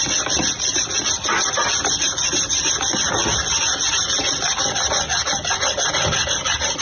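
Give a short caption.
A cleaver blade is rubbed back and forth on a wet whetstone in rapid, even strokes.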